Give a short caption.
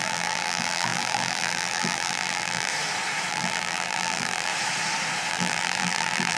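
Steady hiss of steam from standing steam locomotives, among them the BR Standard Class 7 Britannia 70000.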